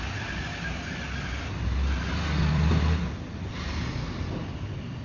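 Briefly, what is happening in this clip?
Road traffic noise: a steady hum of vehicles.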